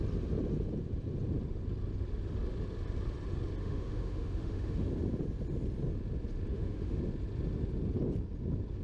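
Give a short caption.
Motorcycle riding at a steady cruising speed: its engine running under a constant heavy rush of wind buffeting the mounted camera's microphone.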